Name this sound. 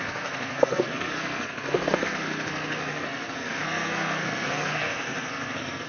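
ATV engine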